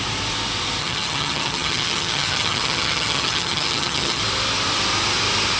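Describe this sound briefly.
2014 Audi A8 engine running with the car up on a lift and its wheels driven in gear: a steady low engine hum.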